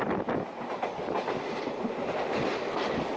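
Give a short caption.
A moving steam-hauled passenger train heard through an open coach window.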